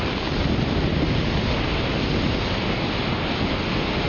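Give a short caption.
Steady, loud wind rushing over the camera microphone during a tandem parachute descent under an open canopy.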